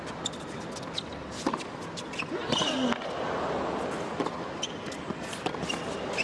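Tennis rally on an indoor hard court: sharp ball strikes from rackets and bounces follow one another, with short high squeaks of shoes on the court between them, over a low hum from a quiet crowd.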